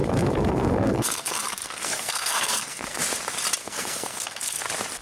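Strong wind buffeting the microphone and a flapping tarp for about the first second, cutting off abruptly. Then a small shovel scrapes and tosses loose forest soil and needles onto a tarp's edge in irregular crackly scrapes.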